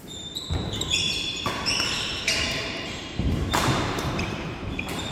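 Badminton doubles rally: court shoes squeaking repeatedly on a wooden sports-hall floor, mixed with sharp racket hits on the shuttlecock and heavier footfall thuds, two of them loudest, about half a second in and midway.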